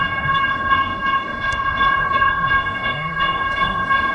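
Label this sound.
crossing bell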